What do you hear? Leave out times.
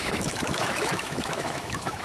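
Lake water splashing and lapping against the hull of a small inflatable dinghy under way in a light chop, with wind. It is a steady wash of water broken by many small, quick splashes.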